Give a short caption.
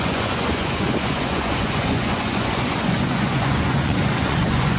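Motorboat engine running under loud rushing wind and water noise.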